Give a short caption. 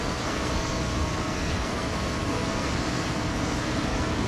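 Case IH Axial-Flow combine harvester running steadily while cutting soybeans, an even engine and machinery sound that slowly grows louder.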